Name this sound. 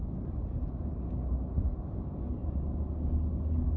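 bus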